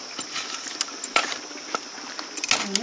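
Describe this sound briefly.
Knife chopping buffalo leg meat.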